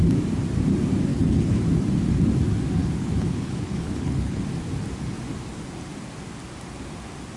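A roll of thunder that breaks in suddenly, stays loud for about three seconds, then dies away over the next few seconds, with steady rain beneath it.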